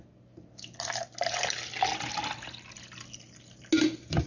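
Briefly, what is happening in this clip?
Coffee poured from a glass coffee carafe into a cup.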